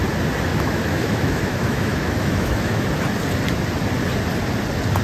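Steady rushing of a rocky mountain stream flowing beside the trail, with a single sharp tick near the end.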